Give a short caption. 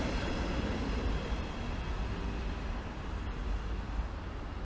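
Electric locomotive pulling a double-deck S-Bahn commuter train away from the platform.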